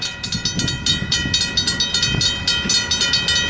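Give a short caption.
Steam locomotive whistle.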